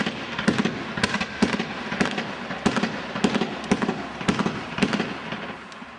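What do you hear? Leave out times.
A 50-shot fan-pattern fireworks cake firing.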